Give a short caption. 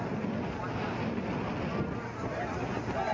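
Indistinct voices of players and spectators at an outdoor sports ground, no words clear, over steady background noise with some wind on the microphone.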